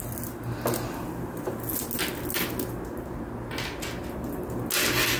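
Hands handling a stretchy fabric bikini on a tabletop: a few brief rustles, the loudest about four and a half seconds in, over a faint steady hum.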